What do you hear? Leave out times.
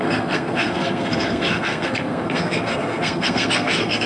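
Apple Pencil tip fitted with an Elecom nib scratching across an iPad's paper-like screen protector: faint rasping pen strokes in bursts, with a few sharp taps between them.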